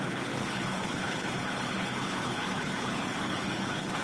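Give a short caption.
Steady interior running noise of a 2006 MCI D4500CL diesel coach in motion on a wet road: a low, even engine hum under a hiss of tyres and road noise.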